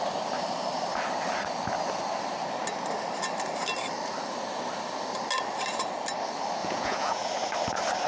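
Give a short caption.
Small twig fire crackling and snapping over the steady hiss of a camp stove burner heating a pot.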